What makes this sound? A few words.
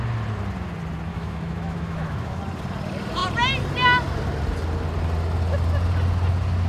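golf cart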